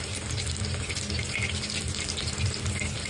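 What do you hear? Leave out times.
Lumpia deep-frying in hot oil in a wok.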